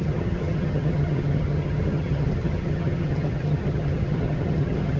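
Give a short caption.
Steady low road rumble of a moving Toyota hybrid car heard from inside the cabin, tyre and drive noise without speech.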